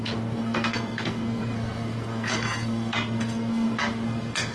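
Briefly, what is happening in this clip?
Irregular sharp metal-on-metal clinks and taps as a screwdriver and pry bar work at the rear axle sleeve of a Polaris Scrambler ATV, over a steady low hum.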